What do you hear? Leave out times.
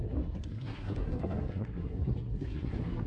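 Wind rumbling on the microphone over the splash of canoe paddle strokes and small waves lapping against the hull.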